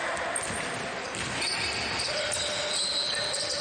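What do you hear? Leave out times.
Basketball game play in a gym: a basketball bouncing amid the steady clatter of play.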